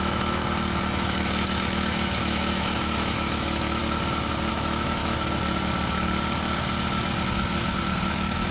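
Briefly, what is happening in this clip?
Small engine-driven walk-behind soil compactor running steadily, its engine droning under a rapid vibrating pound as it packs down loose dirt.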